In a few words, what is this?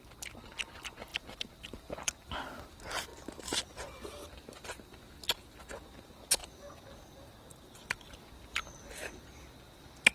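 slurping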